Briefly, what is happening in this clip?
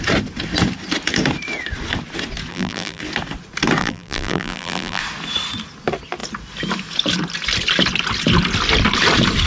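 Containers being handled with scattered clicks and knocks.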